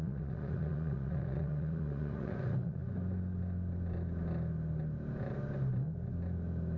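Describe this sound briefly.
Subaru Impreza STI's turbocharged flat-four engine drones steadily through an A.R.T. titanium aftermarket exhaust while the car cruises at a nearly constant engine speed.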